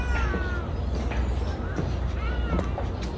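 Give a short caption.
A bird calling repeatedly.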